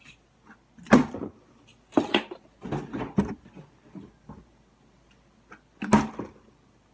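Plastic water bottle being flipped and knocking down onto a hard surface: two sharp knocks about five seconds apart, each followed by a cluster of smaller knocks and rattles.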